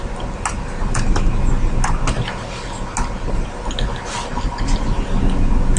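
A dozen or so light, irregularly spaced clicks of a computer mouse over a faint room hum.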